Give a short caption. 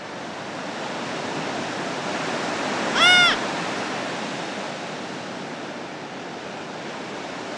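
Sea surf.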